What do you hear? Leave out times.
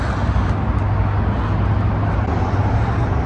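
Steady low rumble of road traffic.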